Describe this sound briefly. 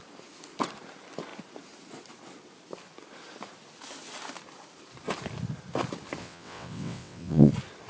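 Footsteps of a person hiking over sandstone, sand and gravel in a dry wash, with scattered crunches and brushing of scrub branches. A few louder knocks stand out.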